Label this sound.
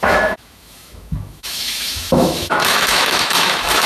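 soda pouring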